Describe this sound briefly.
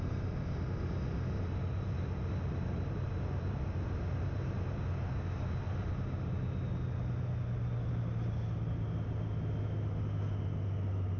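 Honda ST1300 Pan European's V4 engine running at a steady road cruise, mixed with wind and road noise on the bike-mounted camera.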